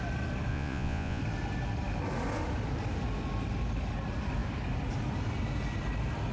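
Early-1970s Buick muscle car's engine running with a loud, steady low rumble as the car rolls slowly past at low speed.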